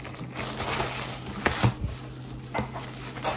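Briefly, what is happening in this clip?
Thin plastic packaging bags crinkling and rustling as hands handle them and pull them open, with scattered sharp crackles at irregular moments.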